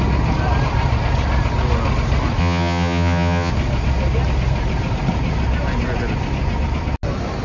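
Diesel coach engines idling, a steady low rumble, with people's voices in the background. The sound drops out for an instant near the end.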